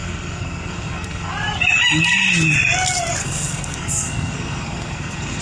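A rooster crowing once, about one and a half seconds in, for about a second and a half.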